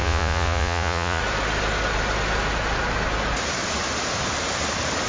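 Low road and engine rumble of a Dodge Ram 3500 turbo Cummins diesel pickup heard while driving. About three and a half seconds in, it cuts sharply to the steady rush of a creek waterfall pouring over a rock ledge.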